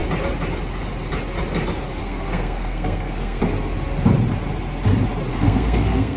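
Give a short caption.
Side-loading garbage truck's diesel engine running steadily while its automated arm grabs wheelie bins, lifts and empties them into the hopper and sets them back down.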